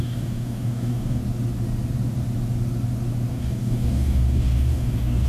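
Wild turkey gobbler drumming: a very deep hum that swells about three and a half seconds in and lasts about a second and a half, over a steady low background rumble.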